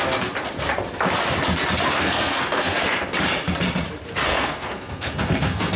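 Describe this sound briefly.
Table football being played hard: a continual irregular clatter of the ball striking the little rod-mounted players and the table walls, and of the rods knocking and sliding in their bearings, with more tables clattering around it.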